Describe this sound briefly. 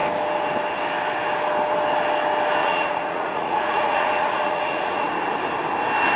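Airliner jet engines running on the runway.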